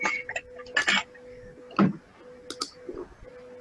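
A handful of irregular clicks and light knocks at a computer desk, the loudest about two seconds in, over a faint steady electrical hum.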